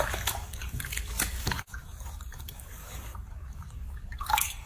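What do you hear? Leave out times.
Soapy water sloshing and splashing in a bathroom sink as hands wash and rub a baby monkey.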